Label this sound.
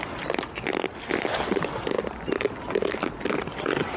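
goat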